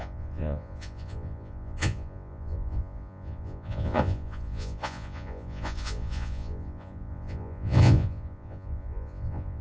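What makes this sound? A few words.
drill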